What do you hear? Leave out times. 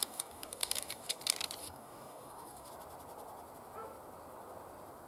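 Paper spice packet of ground paprika crinkling as it is shaken over raw carp steaks.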